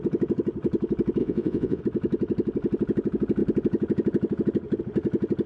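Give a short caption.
Outrigger motor boat's engine running steadily underway, with a fast even beat.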